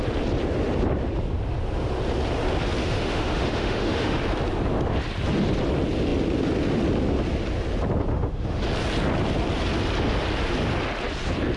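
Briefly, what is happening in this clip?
Wind buffeting a moving camera's microphone during a fast run down a slope, mixed with the rushing hiss and scrape of snowboard edges carving through groomed snow, which swells and fades with each turn.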